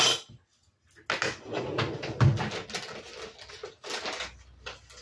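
Craft tools handled on a cutting mat: an ink blending tool and a small ink pad are set down and picked up. Scattered clicks and knocks with rustling, the sharpest knock about halfway through.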